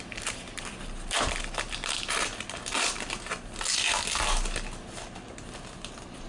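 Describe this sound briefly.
A trading-card pack wrapper crinkling and tearing as it is ripped open.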